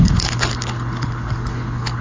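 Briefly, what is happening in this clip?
A foil trading-card booster pack is handled and torn open. The wrapper crackles a few times.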